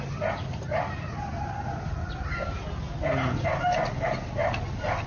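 A dog barking in short, repeated yaps: a few about half a second apart, then a quicker run of them past the middle.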